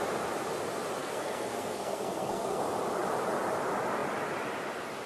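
Ocean surf, waves breaking and washing in as a steady hiss that eases slightly near the end.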